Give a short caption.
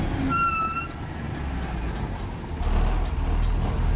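Tipper (dump truck) close by.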